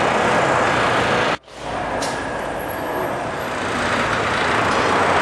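Steady street traffic noise, a constant rush of passing vehicles. It cuts out abruptly about one and a half seconds in, returns, and grows a little louder near the end.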